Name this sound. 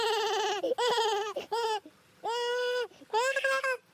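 voice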